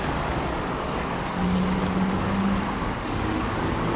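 Steady street traffic noise, with a low hum standing out from it for about a second in the middle.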